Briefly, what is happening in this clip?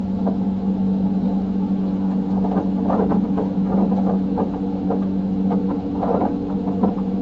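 Touchless automatic car wash running, heard from inside the car.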